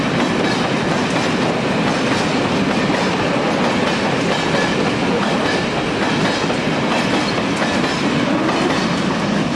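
A long train of four-axle Uacs cement silo wagons rolling past close by: a steady rumble of wheels on rail, with the clickety-clack of wheelsets over the rail joints.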